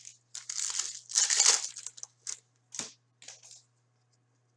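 Trading-card pack wrapper being torn open and crinkled by hand: crinkly rips in the first two seconds, then a few short crackles as the pack is handled.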